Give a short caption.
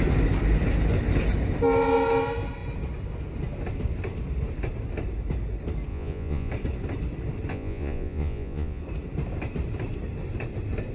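ALCO-design WDM3A diesel locomotive passing close by with its engine running loud.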